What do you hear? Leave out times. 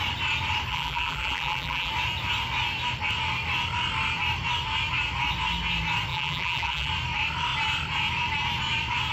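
Chorus of many frogs calling at once: a dense, unbroken pulsing trill.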